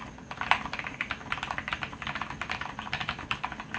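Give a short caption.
Continuous fast typing on a plateless J80 mechanical keyboard with Gateron Milky Clear linear switches lubed with Krytox 105 and dye-sub PBT keycaps: a dense, steady run of key clacks.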